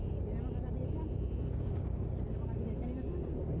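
Loud, steady low rumble of wind buffeting the microphone of a camera moving at race speed.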